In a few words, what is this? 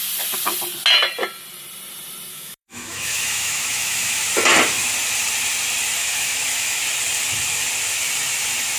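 frying pan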